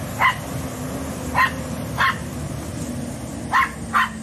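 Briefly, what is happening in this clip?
Small rat terrier barking in short, sharp single barks, about sixteen of them at an uneven pace, some in quick pairs, as it faces off with a cat.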